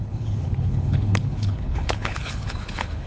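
A handful of short sharp clicks from handling the shift cable end, locked onto the 02J gearbox's selector lever once the cable slack is taken up, over a steady low rumble.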